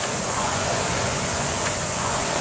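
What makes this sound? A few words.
rowing machine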